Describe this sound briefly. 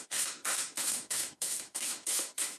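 A deck of cards being shuffled by hand.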